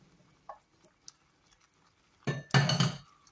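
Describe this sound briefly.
Cooked chickpeas being tipped from a steel bowl into thick masala gravy in a frying pan: wet dripping and plopping with light clinks of metal.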